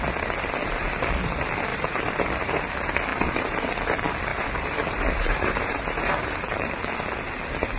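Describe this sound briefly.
Heavy rain falling steadily on surfaces, with a few sharper drop ticks here and there.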